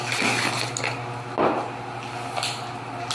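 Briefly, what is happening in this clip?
A metal spoon clicking against a bowl and seasoning jar as seasoning is scooped and sprinkled over raw chicken wings.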